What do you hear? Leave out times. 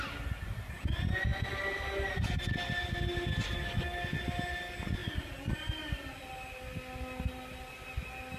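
Model hovercraft's fan motors whining steadily.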